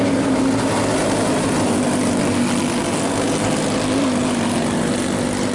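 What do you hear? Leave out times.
Several junior sprint car engines running together as the cars lap a dirt track.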